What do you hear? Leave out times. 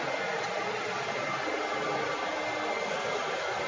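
CamVac CGV336-4 dust extractor running with both motors on: a steady, even rushing of air with a faint high whine. Underneath it, a wood lathe is turning a pen blank.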